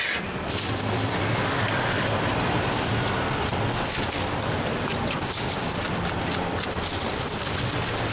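Street traffic noise with a vehicle engine running steadily, and scattered light clicks over it. The sound drops out briefly just after the start.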